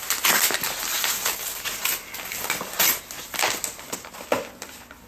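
A mailer envelope being torn open and handled: a run of irregular ripping and crinkling strokes that thin out near the end.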